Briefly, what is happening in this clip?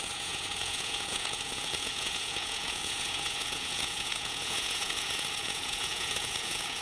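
1/8-inch 6010 stick electrode arc burning steadily, a continuous crackle and sizzle, while laying the hot pass over the root of a steel fillet weld at about 95 amps.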